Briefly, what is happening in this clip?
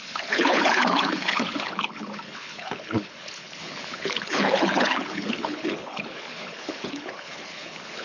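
Canoe paddling.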